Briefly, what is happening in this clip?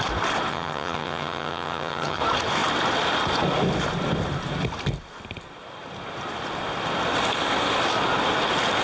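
River rapids rushing around a kayak's hull, with wind on the microphone.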